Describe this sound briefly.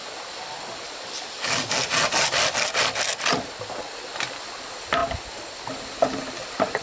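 A hand saw cutting through wood in four bouts of quick back-and-forth strokes, with short pauses between them.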